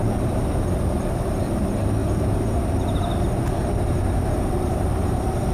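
Insects such as crickets singing in steady high trills over a low, steady rumble of city traffic. A short run of chirps stands out about two and a half seconds in.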